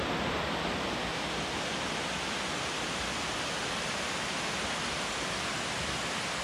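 Stream water rushing steadily over a low stone weir and shallow cascades, a constant even roar with no separate splashes.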